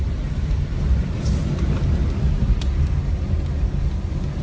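Low, steady rumble of a car driving, heard from inside the cabin, with a brief swish about one and a half seconds in and a faint tick shortly after.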